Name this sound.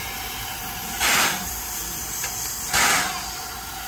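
steam locomotive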